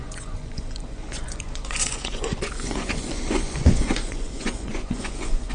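People chewing and biting into pide kebab, its crisp bread crust crunching, with irregular wet clicks and crackles. A couple of louder knocks come past the middle.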